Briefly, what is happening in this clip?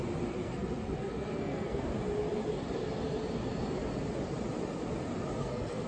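Tokyu 5050-series electric train pulling out of a station.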